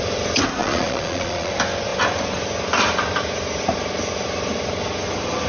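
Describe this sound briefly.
A vehicle engine running steadily at idle.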